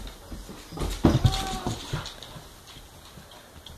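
Husky/Lab puppy and tabby cat scuffling on a tiled floor: paws and claws clattering and knocking, busiest about a second in, with a short pitched animal cry in the middle of it.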